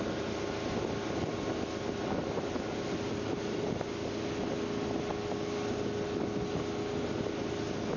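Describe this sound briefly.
Motorboat engine running steadily under way while towing a parasail, a constant drone, with wind buffeting the microphone.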